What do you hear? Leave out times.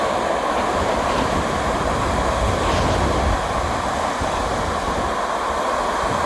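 Sea surf breaking on a sandy beach, a steady rushing noise, with wind buffeting the microphone.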